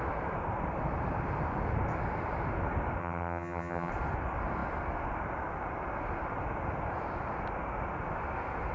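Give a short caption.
Jet airliner engines running with a steady rumble.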